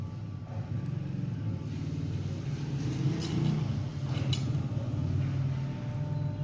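A steady low rumble, with a few light taps and clicks about halfway through.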